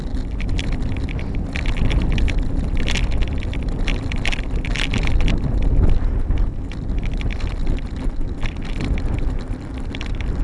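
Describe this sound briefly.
Riding noise from a camera mounted on a bicycle: low wind rumble and road noise, with frequent small clicks and rattles as the bike goes over the wet street.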